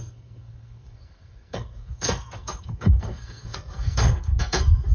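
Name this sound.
dog crate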